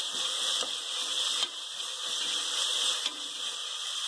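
Sliced onions and ginger-garlic paste sizzling steadily in hot oil and ghee in an aluminium pressure cooker. A wooden spatula stirs and scrapes against the pot a few times in the first seconds.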